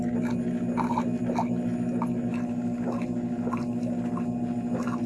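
Black+Decker single-cup drip coffee maker brewing: a steady low hum under irregular small pops and crackles as the heater pushes hot water up through the machine.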